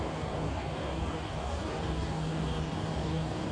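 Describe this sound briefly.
Jakarta MRT train running along the station platform: a steady low hum over a dense rumble of wheels.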